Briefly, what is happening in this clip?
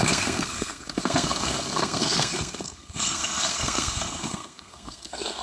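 Dry dirt being scraped and scattered over plastic sacking, with scuffs and crinkling rustles.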